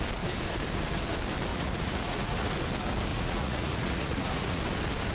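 Steady, loud hiss of background noise with no distinct event, like wind or surf on the recording.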